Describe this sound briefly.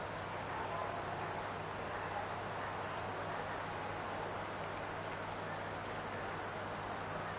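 A steady, unbroken high-pitched chorus of insects singing, over a low hum.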